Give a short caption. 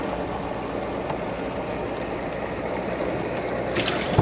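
Steady low background rumble on a small fishing boat.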